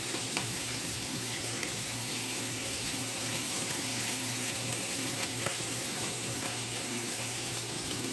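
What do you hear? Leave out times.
Salmon steaks sizzling steadily in an oiled ridged grill pan.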